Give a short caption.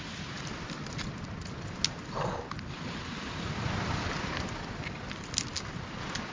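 Small beach campfire crackling, with scattered sharp irregular pops and clicks over a steady outdoor hiss, as crayfish roast on the coals.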